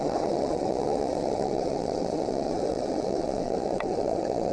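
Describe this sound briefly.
Steady rushing of water spilling over a river dam and churning in the tailwater, with a few light, sharp clicks scattered through.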